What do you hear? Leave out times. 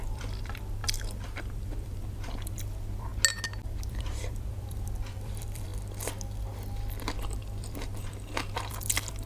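A person eating Indomie goreng fried instant noodles close to the microphone: chewing and wet mouth sounds, with many short crunches and clicks. A steady low hum runs underneath.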